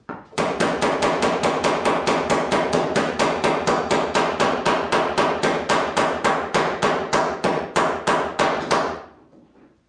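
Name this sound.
hammer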